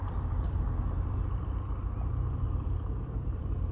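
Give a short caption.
Low, steady rumble of a car that has driven off down the road and out of sight. Its engine note has faded to a dull drone.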